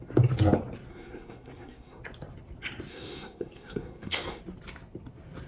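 A dog making two low vocal sounds about half a second in, then a few light clicks of forks against a plate.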